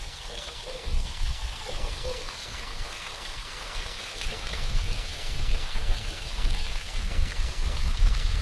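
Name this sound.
fountain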